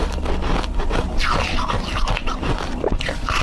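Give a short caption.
A person biting and chewing pieces of ice close to a clip-on microphone: continual loud crunching and crackling as the ice breaks between the teeth.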